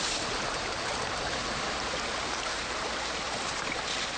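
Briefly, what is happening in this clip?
A steady, even rushing noise, like outdoor water or rain ambience, with a few faint brief rises over it.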